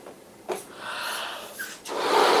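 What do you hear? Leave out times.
A person blowing up a balloon: long, hard puffs of breath into the balloon, with quick breaths drawn in between.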